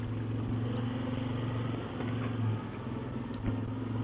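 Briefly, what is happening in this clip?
Quad ATV engine running steadily at low speed as the quad rolls slowly along.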